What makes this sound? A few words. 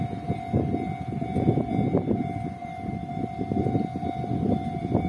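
level crossing alarm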